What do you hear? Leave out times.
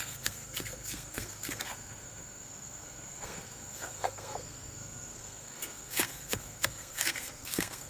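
Steel trowel scraping mortar and knocking on cement blocks while a block wall is laid: an irregular string of short scrapes and taps, a few louder knocks among them. A steady high insect whine runs underneath.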